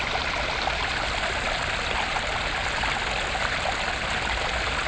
員山公園, Yuanshan Township - The sound of water
In the Park, The sound of water
Sony PCM D50+ Soundman OKM II